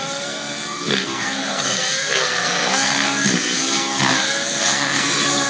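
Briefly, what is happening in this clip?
Radio-control model helicopter flying aerobatics, its motor and rotor pitch repeatedly rising and falling as it manoeuvres.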